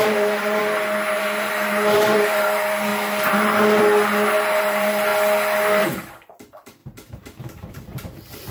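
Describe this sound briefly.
Stick blender running in a plastic bowl of melted soap oils and goat milk.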